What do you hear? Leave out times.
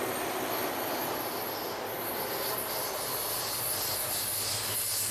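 Freight train of loaded hopper cars rolling past: steady wheel-and-rail rumble with faint high wheel squeals.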